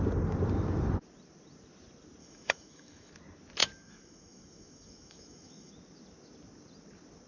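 Low rumbling noise on the GoPro's microphone that cuts off suddenly about a second in. After that only faint outdoor background with a steady high hum, broken by two sharp clicks about a second apart.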